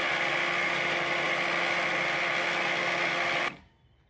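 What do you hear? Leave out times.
Fiskars StaySharp reel mower driven by a Ryobi 40-volt battery motor, running steadily as its spinning reel cuts grass.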